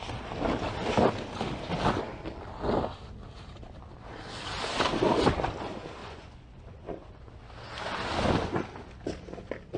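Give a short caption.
Nylon fabric of a Clam Voyager pop-up screen shelter rustling and flapping in irregular bursts as the collapsed shelter is pulled open and its panels are pushed out, with a few sharp knocks from the frame and footsteps on gravel.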